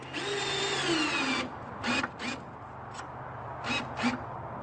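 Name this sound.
power drill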